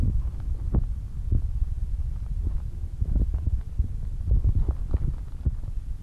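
Human stomach and bowel sounds: a steady low rumble with short, irregular pops and gurgles about once a second, from an upset stomach during period cramps.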